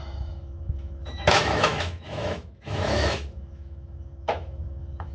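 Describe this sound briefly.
Work on the front fender bolts of a 1975 VW Superbug.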